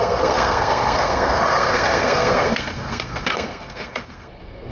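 Skateboard wheels rolling over rough asphalt, then a run of sharp clacks, the loudest about three and a half seconds in, as the board pops and hits the pavement and the rolling stops.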